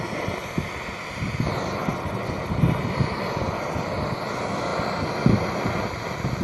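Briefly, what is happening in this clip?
Gas cutting torch flame blowing steadily against a steel plate while it melts broken black glass into a bead, with scattered crackles.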